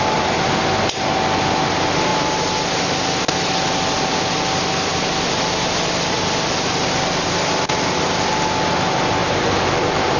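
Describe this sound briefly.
Ice plant machinery, plate ice machine and refrigeration equipment, running: a loud, steady rushing noise with a faint steady hum and a few sharp ticks.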